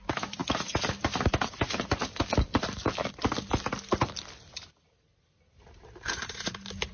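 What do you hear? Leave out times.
A car tyre crushing objects one after another: a watermelon, a ball coated in candy-coated chocolates and a plastic toy excavator. The sound is crunching, cracking and snapping in about eight separate bursts, each ending abruptly.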